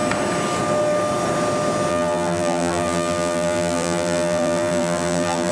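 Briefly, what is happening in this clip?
CNC router's 5 hp spindle running and cutting hard plastic sheet: a steady whine over constant, even cutting noise, with no change through the cut.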